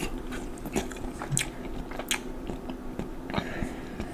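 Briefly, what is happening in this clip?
Close-up mouth sounds of a person biting into and chewing a shrimp.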